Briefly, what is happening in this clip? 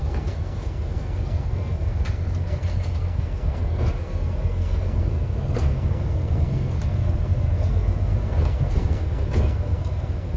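Inside an Alexander Dennis Enviro400 MMC hybrid double-decker bus under way: a steady low rumble of drivetrain and road, with scattered light rattles and knocks from the bus body and fittings.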